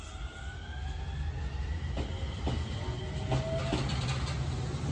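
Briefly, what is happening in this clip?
Enshu Railway electric train pulling out of the station and moving away.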